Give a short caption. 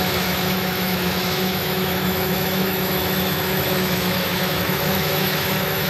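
Claas forage harvester running steadily while it chops hay and blows it into a truck: a constant, even machine drone with a steady hum.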